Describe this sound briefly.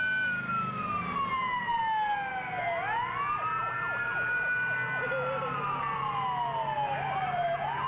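Ambulance siren wailing in a slow rise and fall, about three cycles.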